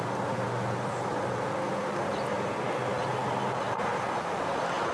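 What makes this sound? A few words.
engine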